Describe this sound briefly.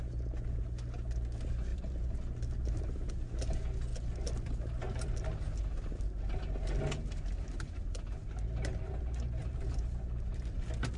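Steady low rumble of a vehicle driving.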